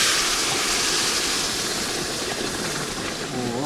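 Hot grape molasses (pekmez) poured into flour roasting in hot butter and oil, sizzling: a loud hiss that starts suddenly and slowly fades as the pour goes on. A voice says "Oh" at the end.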